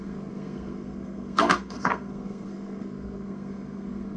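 Steady low hum with two brief, sharp handling noises about one and a half seconds in, as fingers pick at a tiny retaining pin on a baitcasting reel's worm gear.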